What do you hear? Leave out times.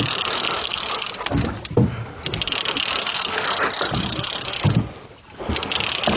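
A boat fishing reel being wound in against a hooked fish, its gears whirring in two long spells with a short pause between them, and a few knocks from the rod and reel handling.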